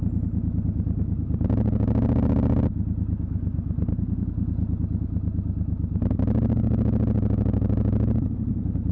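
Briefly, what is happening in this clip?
Triumph Scrambler 1200 XC's parallel-twin engine running at low speed.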